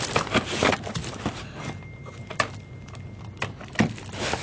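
Rustling and light taps from a cardboard trading-card box being handled and opened and a clear plastic card case being set down. The rustling is densest in the first second and a half, then thins to scattered taps.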